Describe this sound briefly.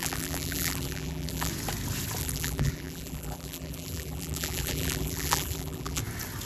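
Wet sand-cement chunks crumbled by hand in a tub of water: gritty crunching and crackling with water sloshing.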